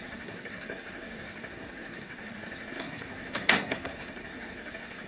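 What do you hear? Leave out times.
Milling machine spindle turning a Widax 63 mm five-insert face mill, cutting across the top of an aluminium block.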